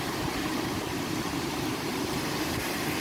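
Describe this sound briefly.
Surf from a rough sea breaking along the shore, with wind rumbling on the microphone.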